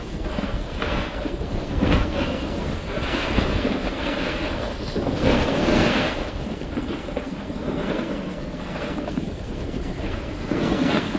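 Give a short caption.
Wind rushing over the microphone while skiing downhill.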